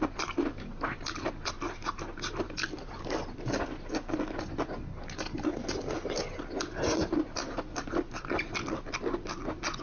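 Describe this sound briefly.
Close-miked eating: chewing and crunching with many quick irregular clicks of mouths and food.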